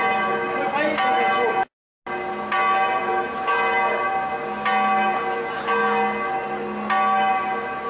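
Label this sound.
church bell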